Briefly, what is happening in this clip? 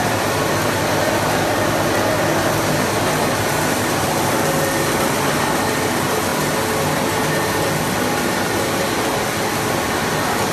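Snack-food extrusion line running: a steady machine hum of motors and conveyors under dense mechanical noise.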